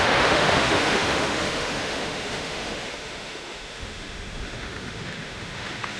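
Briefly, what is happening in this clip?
Ocean surf.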